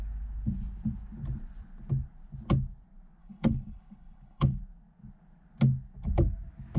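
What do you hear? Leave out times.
A series of about a dozen sharp clicks and knocks at uneven intervals.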